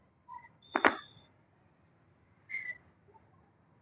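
A single sharp knock of a cricket ball meeting the bat about a second in, with a brief ringing tone, and two faint taps around it.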